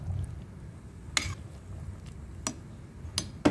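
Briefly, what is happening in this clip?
A pan of afritada stew simmering steadily, with a cooking utensil stirring through it and clinking against the pan now and then, including a few short scraping bursts.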